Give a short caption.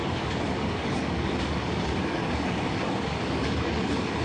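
Open freight wagons rolling slowly past close by: a steady rumble of steel wheels on the rails, with frequent irregular clicks and clanks as the wheels cross rail joints.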